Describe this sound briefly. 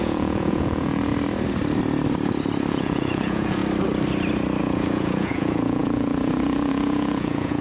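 2006 Kawasaki KLR650's single-cylinder four-stroke engine running under way, its pitch rising and falling again and again as the throttle is opened and rolled off.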